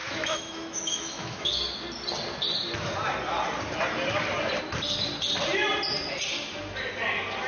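Live basketball game sound in an echoing gym: a basketball bouncing on the hardwood floor, sneakers squeaking, and players calling out to each other.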